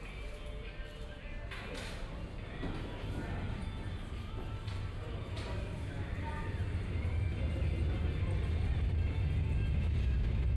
S+U Innsbrucker Platz - S+U Innsbrucker Platz, station entry
10.09.2008 16:20
S + U Bahn Innsbrucker Platz, entry area, 1 coffee + muffin, noisy radio at the coffee stand.
Berlin